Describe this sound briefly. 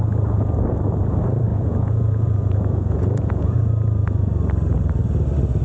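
Kawasaki Ninja 250R's parallel-twin engine running steadily at cruising speed, mixed with wind and tyre noise on a wet road.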